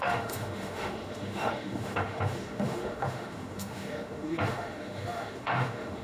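Sharp knocks and clatter of kitchen utensils, about ten irregularly spaced strokes, the loudest about three-quarters of a second and about five and a half seconds in.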